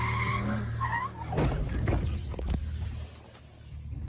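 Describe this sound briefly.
Soundtrack of several short car clips cut one after another: car engine and road noise with voices.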